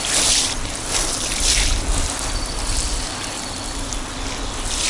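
Water spraying from a garden hose nozzle onto freshly dug soil, a hiss that comes and goes in surges, with wind rumbling low on the microphone.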